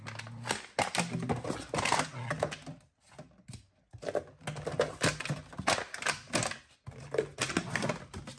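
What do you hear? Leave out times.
A puppy playing hard on a wooden floor: a busy, irregular run of knocks, taps and thuds, with low growling in places.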